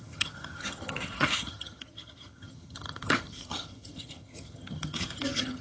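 Homemade slime being stirred and worked in a plastic cup with a plastic spoon: soft, faint sticky sounds, broken by two sharp clicks about two seconds apart.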